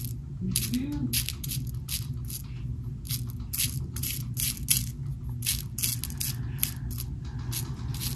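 Light, irregular clicks, a few a second, from small beads and beading tools being handled, over a low steady hum.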